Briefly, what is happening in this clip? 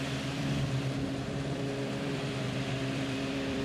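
Zero-turn riding mower's engine running steadily under load as its blades cut through thick, tall grass and weeds, mulching the clippings.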